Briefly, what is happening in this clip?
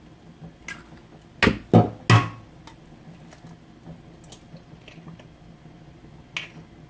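An egg being cracked with three sharp taps in quick succession on a hard edge, while eggs are separated into yolks and whites. Faint clicks of eggshell handling come before and after the taps.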